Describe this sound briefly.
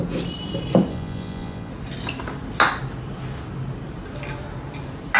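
Small clicks and knocks of kitchen containers: a glass jar's lid being screwed on and jars being moved on a wooden table.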